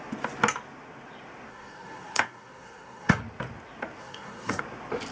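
Scattered clicks and knocks of a red dot sight's rail mount being handled and set on an AR-15's top rail, its cross bar going into one of the rail slots. The loudest is a heavier knock about three seconds in.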